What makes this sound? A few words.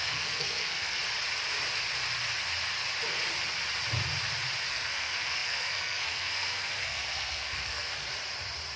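frying food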